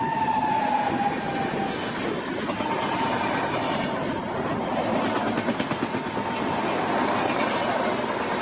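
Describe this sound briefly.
Express passenger train hauled by a WAG 9 electric locomotive running past at speed, its coach wheels clattering continuously over the rail joints.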